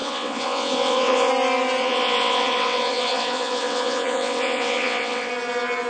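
Racing snowmobiles on an oval track, their engines whining at high revs. The engine note swells about half a second in and then slowly falls in pitch as the sleds run on down the track.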